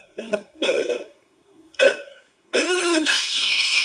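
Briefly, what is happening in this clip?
Short meme clips cut one after another.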